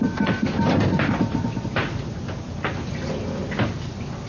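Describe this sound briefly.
Wooden kitchen things being handled and put away: a run of knocks and clatters of wood on wood.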